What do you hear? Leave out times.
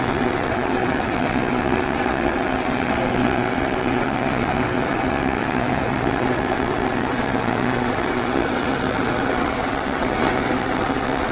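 Diesel excavator engine running steadily at a constant speed, a loud, even hum that does not change.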